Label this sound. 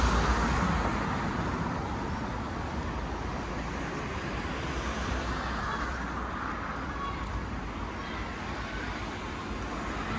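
car traffic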